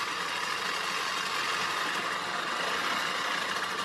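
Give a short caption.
1999 Tohatsu 3.5 hp two-stroke outboard running, struggling at tickover, its pitch rising and falling a few times as the throttle is opened and closed.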